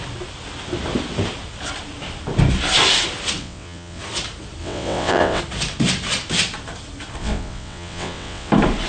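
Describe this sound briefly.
Clothing rustling and wooden chairs knocking and creaking on a wooden floor as people move about: scattered short knocks and swishes.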